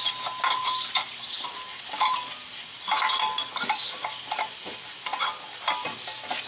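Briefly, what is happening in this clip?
Metal clinks and scrapes of new ceramic brake pads and their spring clips being handled and fitted into a 2014 Ford Focus front disc-brake caliper and bracket: irregular light clicks with a few sharper knocks.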